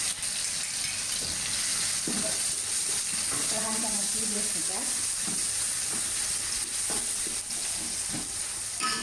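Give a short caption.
Pounded onion paste sizzling steadily in hot oil in an aluminium wok, stirred with a metal ladle that scrapes against the pan now and then.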